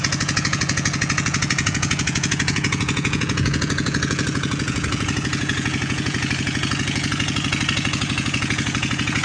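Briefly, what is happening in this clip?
Engine running steadily at an even speed, a fast, constant low throb that does not rise or fall.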